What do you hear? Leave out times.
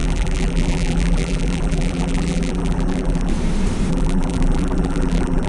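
A bus running along the road, a steady low rumble of engine and tyres as heard from inside the cabin, with two short ticks late on.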